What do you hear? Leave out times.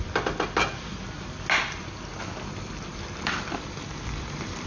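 Stir-fry sauce simmering quietly in a wok on a gas burner as the stock thickens with the cornflour, with a wooden spatula clacking against the wok a few times.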